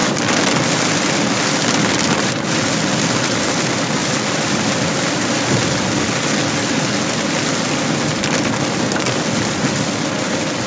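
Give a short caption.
Heavy rain hitting a car's windshield and roof, heard from inside the moving car as a dense, steady hiss with scattered louder drops.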